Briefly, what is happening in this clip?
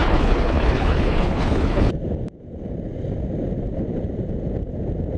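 Heavy wind noise buffeting the microphone of a moving motorcycle, drowning out the engine.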